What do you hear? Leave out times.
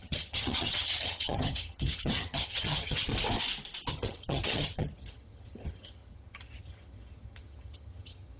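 A Weimaraner's claws clicking and scrabbling rapidly as it dashes after a laser dot. The clicking comes in three bouts.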